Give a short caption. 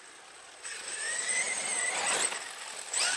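Large electric RC truck's motor whining as it revs up and down, the pitch rising and falling, with several sharp knocks as the truck hits the dirt and lands jumps.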